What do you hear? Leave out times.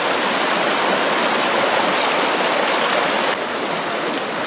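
Shallow rocky river rushing over rapids: a steady rush of water.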